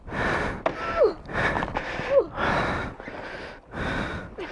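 A person panting hard, about seven deep breaths in and out in quick succession, a few with a short falling vocal sound: out of breath after the heavy exertion of lifting a fallen motorcycle.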